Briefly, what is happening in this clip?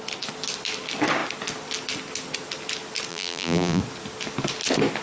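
A ginger kitten's claws and paws scratching, tapping and rustling on upholstery fabric and a fluffy rug as it pounces and bats at a toy. The sounds come in two spells of quick scratches and taps over a faint steady hum.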